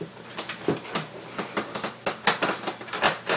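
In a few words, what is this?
clicks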